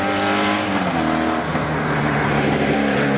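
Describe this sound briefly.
Rally car engine at full throttle approaching along the stage.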